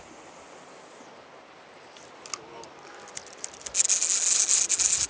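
Spinning reel on a long surf-casting rod being worked by hand: a few light clicks, then a loud, dense rattling run of about a second and a half starting about three and a half seconds in, which stops abruptly.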